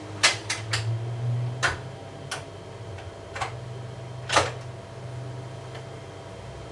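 Studer A810 reel-to-reel tape recorder's transport buttons and mechanism clicking as its controls are pressed: about seven sharp clicks, loudest about half a second in and again near the middle, as the reels stop and start winding again. A faint steady low hum from the spooling reels runs underneath.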